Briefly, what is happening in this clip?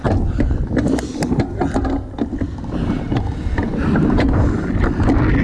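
Mountain bike ridden fast over bumpy grass, heard from a camera mounted on the bike: a steady low rumble of wind on the microphone and tyres on turf, with irregular clicks and rattles from the bike.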